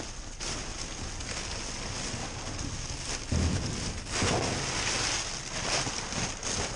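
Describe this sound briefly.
Plastic trash bags and bubble wrap rustling and crinkling as gloved hands dig through them, with a few louder bumps of items being shifted.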